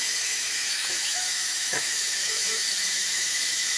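Steady hiss of oxygen flowing, with a short soft click about every two seconds.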